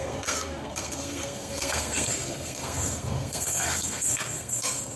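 Plastic spoon scooping grated coconut on a stainless steel plate, giving light scattered clicks and scrapes against the metal, more of them in the second half.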